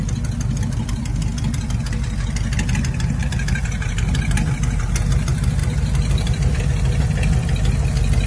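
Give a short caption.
Flathead V8 in a hot-rodded 1922 Ford Model T roadster, idling steadily, its sound sitting mostly low.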